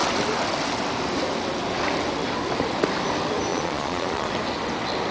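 Steady wash of sea water lapping and splashing, with a few faint ticks.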